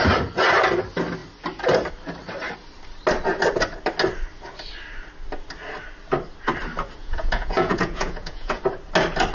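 Hands working a metal mounting bracket into a car's rear side panel: irregular knocks, scrapes and rubs of metal against the sheet-metal bodywork and plastic trim.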